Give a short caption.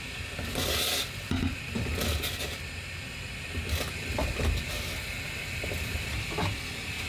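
Diced apple and banana pieces tipped from a bowl into a stainless steel saucepan, landing as irregular soft knocks and thumps, over a steady hiss from the hot pan on the lit gas burner.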